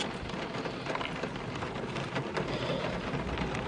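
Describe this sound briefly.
Steady rain pattering on a car's roof and windows, heard from inside the cabin as an even hiss of many small drop ticks.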